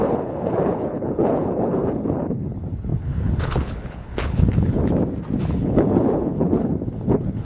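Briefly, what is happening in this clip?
Wind buffeting the microphone in gusts.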